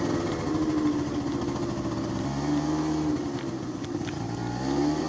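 A motor vehicle's engine running steadily, its pitch dropping and rising again a few times.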